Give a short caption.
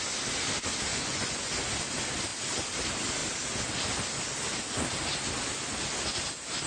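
Compressed-air blow gun on a yellow air line, giving a loud, steady hiss of air as it blows dirt out at the rear axle.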